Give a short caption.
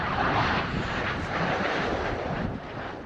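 Twin General Electric F404 turbofan engines of an F/A-18C Hornet on final approach for landing.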